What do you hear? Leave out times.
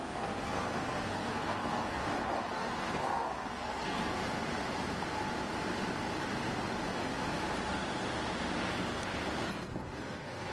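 Steady, loud noise of an underground metro platform with a train standing alongside: an even rumble and hiss, with a faint steady tone running under it.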